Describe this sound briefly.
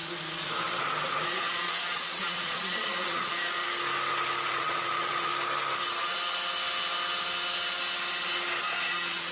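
A CNC 3018 router's 500 W spindle running and milling a clear plastic sheet with a small end mill.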